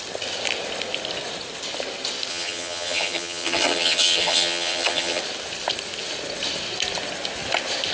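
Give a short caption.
Footsteps crunching slowly over rubble and debris, with scattered sharp clicks and ticks.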